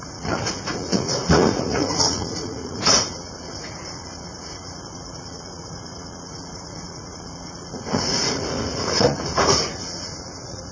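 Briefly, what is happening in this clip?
A hand squeezing and working sticky, wet sourdough dough in a plastic mixing bowl at the first mixing stage: scattered squelches and light knocks against the bowl.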